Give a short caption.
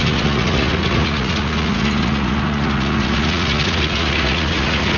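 John Deere tractor running steadily under load while a rear-mounted brush chopper shreds pruned orchard branches. Under a dense rushing, crackling noise of chopping there is an engine drone that grows gradually louder as the tractor approaches.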